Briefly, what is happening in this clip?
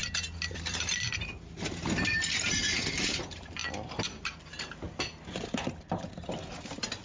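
Ceramic plates and broken crockery clinking and clattering as they are picked up and shifted about in a metal dumpster, in many separate knocks and chinks.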